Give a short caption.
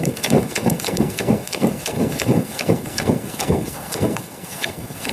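Small campfire of damp deadwood crackling and popping rapidly as it is fanned with a paper plate.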